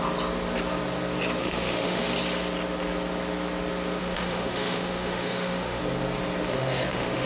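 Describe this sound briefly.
Steady electrical hum, with a few faint clicks and rustles of paper trading cards being handled.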